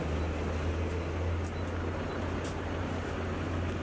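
Steady city road traffic: a continuous low rumble of passing vehicles.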